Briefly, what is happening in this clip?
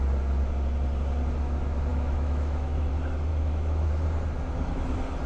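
Volvo FH12 truck's diesel engine running steadily under way, a deep, even drone heard from inside the cab.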